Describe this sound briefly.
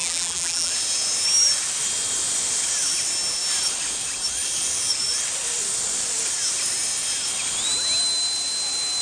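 C-Beam-based CNC router milling aluminium.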